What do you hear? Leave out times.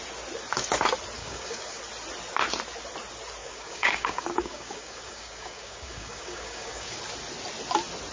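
Shallow stream trickling and flowing.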